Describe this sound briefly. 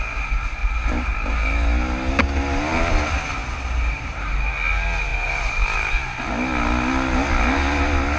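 KTM 300 two-stroke dirt bike engine, heard close up from the bike, revving up and falling off again and again as the rider works the throttle, under a heavy low rumble of wind and jolting.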